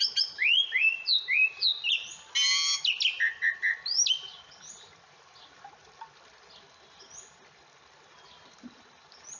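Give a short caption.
Bali myna calling.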